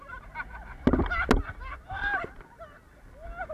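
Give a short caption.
A group of people laughing and shrieking while riding in the open back of a 4x4, over a low rumble. Three sharp knocks cut through.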